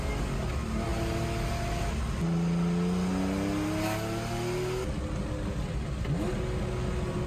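Air-cooled 3.0-litre flat-six of a 1978 Porsche 911 SC, fitted with 964 cams, headers and a Supertrapp exhaust, heard from inside the cabin while driving. The engine note climbs in pitch under acceleration about two and a half to four and a half seconds in, then falls away as the throttle comes off, with a short rise in revs shortly after.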